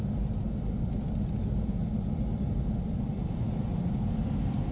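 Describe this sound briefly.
Steady low rumble of a semi-truck's diesel engine and road noise, heard from inside the cab while driving.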